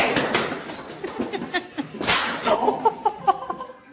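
Running footsteps slapping on a hard tiled floor, with one louder smack a little over two seconds in.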